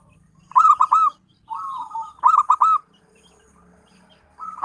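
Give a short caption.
Zebra dove (perkutut) cooing.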